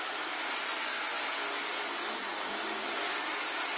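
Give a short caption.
Upright vacuum cleaner running steadily as it is pushed back and forth over a rug.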